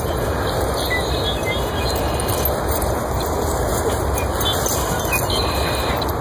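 Steady outdoor background noise, with a few faint, short bird calls in the distance.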